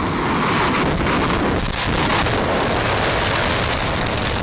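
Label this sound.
sparklers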